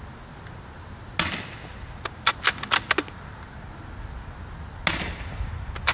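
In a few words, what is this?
suppressed rifle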